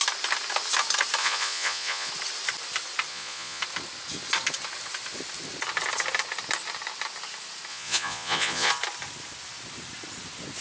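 Large knife scraping scales off a snake's skin in repeated strokes, with sharp clicks and taps of the blade, a few of them louder.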